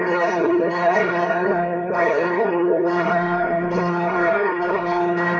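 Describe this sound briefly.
Full peal of four swinging bronze church bells, tuned to D-flat, B-flat, A-flat and F, ringing together in a dense, steady stream of overlapping strokes over a sustained hum. This is the peal rung a quarter of an hour before a service.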